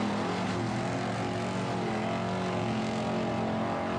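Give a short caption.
Lifted 4x4 mud truck's engine revving hard, rising and falling in pitch again and again as its big tires churn through deep mud.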